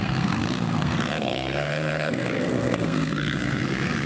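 Racing quad bike engine revving as it passes, its pitch climbing about one and a half seconds in as it accelerates.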